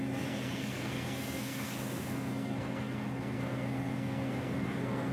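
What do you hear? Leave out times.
Lumber mill machinery running loud and steady: chain conveyors and feed rollers moving boards.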